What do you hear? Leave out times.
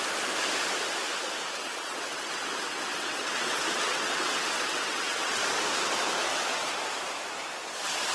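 Baltic Sea waves washing onto the shore, a steady rush of surf that rises and falls in slow surges.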